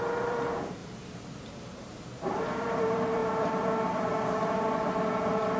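A steady, faint pitched hum that fades out about half a second in and comes back suddenly about a second and a half later.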